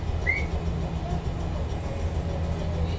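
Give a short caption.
Stationary Kyoto Randen tram's steady low hum.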